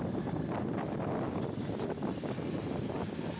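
Wind buffeting the recording microphone: steady, fairly loud low rumbling noise.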